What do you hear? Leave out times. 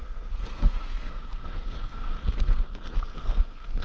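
Wind buffeting an action camera's microphone just above the sea surface, with seawater splashing and lapping against a stand-up paddleboard in irregular bursts.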